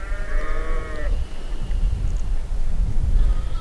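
A single drawn-out animal call, about a second long near the start, over a steady low rumble.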